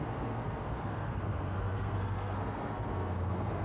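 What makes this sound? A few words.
car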